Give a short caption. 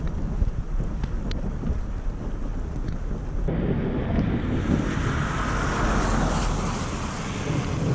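Thunderstorm: steady rain and wind noise.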